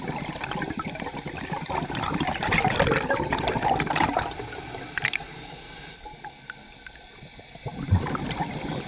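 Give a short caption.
Scuba divers' regulator breathing heard underwater.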